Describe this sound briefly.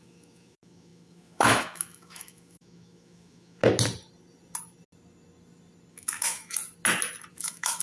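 Brass .38 Special cartridges clinking as they are picked from a plastic ammo box and dropped into the chambers of a stainless revolver's open cylinder: an irregular run of short metallic clicks and taps.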